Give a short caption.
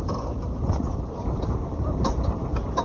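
Sportfishing boat's engines rumbling steadily, mixed with wind buffeting the microphone, with a few light knocks.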